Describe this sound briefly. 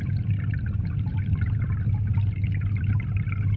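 Steady rushing and bubbling of aquarium water heard underwater, over a constant low hum.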